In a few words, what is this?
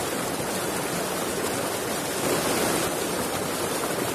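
river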